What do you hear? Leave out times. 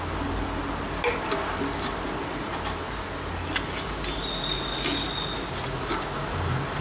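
Disc magnets clicking into place on the can and balloon diaphragm of a homemade tin-can free-piston Stirling engine as they are fitted as its weight.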